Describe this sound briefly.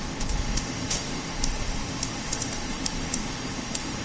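Computer mouse clicking, many short irregular clicks while spline vertices are selected and dragged, over a steady low hum.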